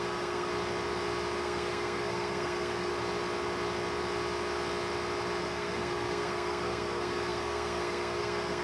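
A steady hum with hiss. Several constant tones sit over an even noise, with no change, starts or stops.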